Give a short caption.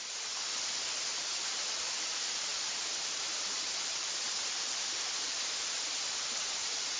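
Waterfall.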